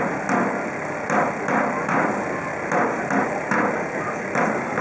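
A drum beaten in a steady rhythm: sharp strikes about 0.4 s apart in groups of three, each group followed by a short pause, repeating.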